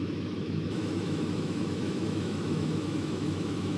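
Steady low rumbling background noise with no distinct events; a faint high hiss joins about a second in.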